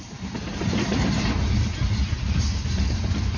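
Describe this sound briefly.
Loaded coal hopper cars rolling past, their steel wheels clattering and rumbling steadily over the rails.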